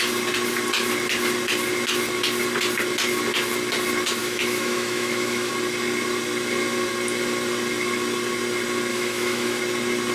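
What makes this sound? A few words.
potter's wheel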